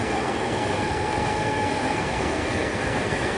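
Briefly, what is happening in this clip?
Hankyu electric train running, heard from inside the front car: a steady rumble of wheels on rail with a motor whine that rises slowly in pitch as the train gains speed.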